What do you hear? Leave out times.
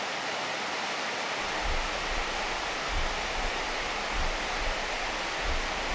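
Steady rushing noise.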